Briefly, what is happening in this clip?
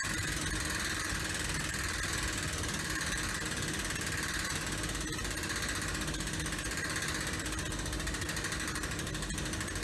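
A road bike's rear wheel freewheeling on a workstand.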